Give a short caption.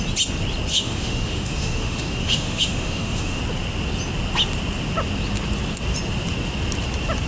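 Scattered short chirps of small songbirds, a few at a time, over a steady low rumble and a constant high-pitched tone.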